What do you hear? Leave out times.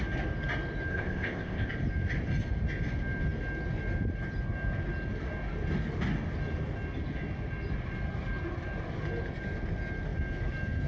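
Empty coal hopper wagons of a freight train rolling slowly past: a steady rumble of wheels on rail with occasional sharp clanks, and a steady high-pitched squeal from the wheels on the curve.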